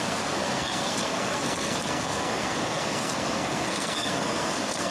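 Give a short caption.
River shoals rushing over rocks: a steady, even roar of white water, with a few faint short high sounds now and then.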